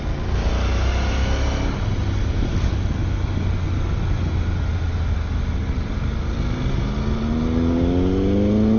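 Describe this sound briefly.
Honda NC 750's parallel-twin engine pulling up through the revs.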